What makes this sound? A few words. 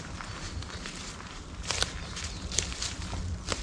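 footsteps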